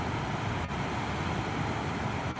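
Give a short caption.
Steady wind noise on the microphone with a low rumble.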